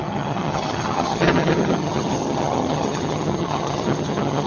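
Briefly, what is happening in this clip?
A train passing.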